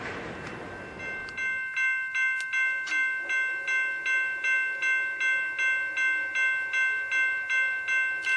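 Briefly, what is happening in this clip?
The last cars of a freight train rolling past fade out while a grade-crossing signal rings.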